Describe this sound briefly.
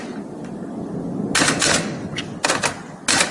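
Olympia SM 18 manual typewriter being typed on fast: sharp key strikes in quick runs, broken by short pauses.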